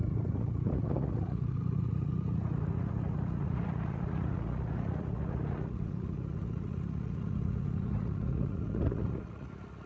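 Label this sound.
vehicle engine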